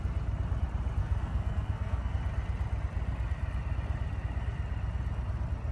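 Harley-Davidson Low Rider S's Milwaukee-Eight 117 V-twin engine idling with a steady low rumble.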